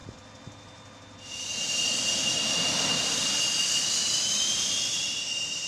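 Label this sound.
jet engine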